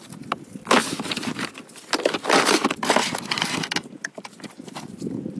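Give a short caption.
Hard plastic storage cases being slid and set down in a vehicle's cargo area: scraping and a series of knocks and clunks.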